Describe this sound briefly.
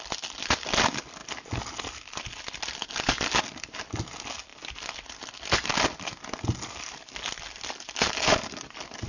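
Foil trading-card pack wrappers crinkling and tearing as packs are opened, with cards being handled.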